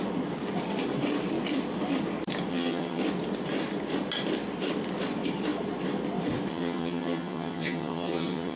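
Close-up chewing of crunchy chocolate Eggo cereal in milk: soft crunching with many small scattered clicks, along with a metal spoon scooping from a ceramic bowl.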